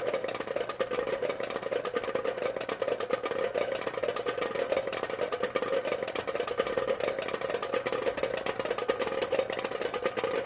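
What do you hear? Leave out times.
Homemade rain-sound machine: a motor-driven shaft keeps popsicle sticks tapping rapidly on the lids of four plastic cups, a dense, steady patter meant to imitate rain on an iron roof.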